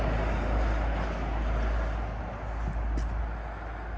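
Outdoor background noise: a steady low rumble with a hiss over it, slowly fading.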